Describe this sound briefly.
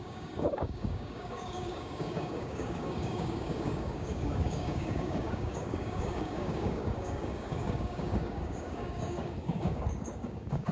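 JR 211-series electric multiple unit running through a station without stopping: a steady rumble of wheels on rail.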